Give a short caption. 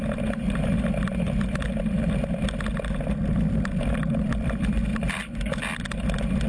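Mountain bike running fast downhill over a rough dirt track, heard through a GoPro Hero2: a steady low rumble of wind and tyre noise with dense knocks and rattles from the jolting ride.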